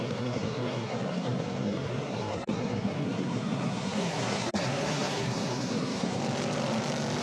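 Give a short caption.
Engines of several classic-bodied dirt-track race cars running hard as a pack laps the oval. Their pitches shift and overlap in a steady din that swells as the cars come past.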